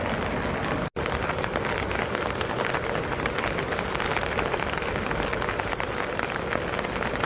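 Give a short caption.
Rain falling in a dense pattering of drops.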